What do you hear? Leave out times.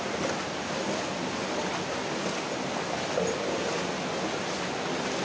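Steady rush of water running through a drainage culvert pipe, heard from inside the pipe.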